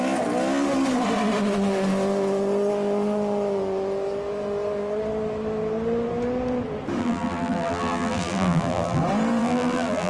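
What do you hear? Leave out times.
Rally car engines at full throttle, their pitch rising and falling over and over with throttle lifts and gear changes as the cars slide through corners.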